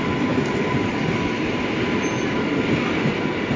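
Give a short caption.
EN57FPS electric multiple unit running past close by: a steady rumble and rush of wheels on rails.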